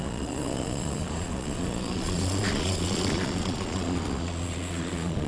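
Scratch-built electric quadcopter's motors and propellers humming steadily in fast, low flight. About two seconds in, a louder rushing hiss swells for about a second as it swoops.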